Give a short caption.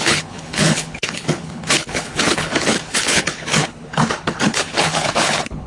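Frozen food packages being put into a plastic freezer drawer: quick crinkling of plastic wrappers and taps of packages and cardboard boxes against the drawer.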